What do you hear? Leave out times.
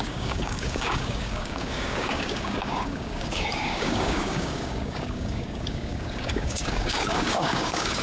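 Wind buffeting the microphone over small waves washing against the rocks of a jetty.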